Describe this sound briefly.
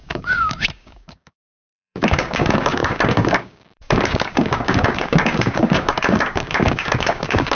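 Rapid clatter of many quick taps and knocks in several stretches, broken by abrupt cuts to silence.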